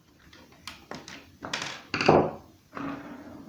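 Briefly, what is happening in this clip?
Screwdriver working screws out of a plastic plug-in surge protector casing: scattered small clicks and scratches of metal on plastic.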